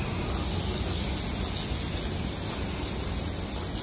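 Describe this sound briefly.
Steady rush of running water from a stream or small waterfall.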